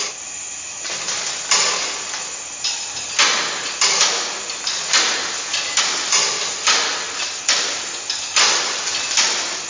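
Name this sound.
machine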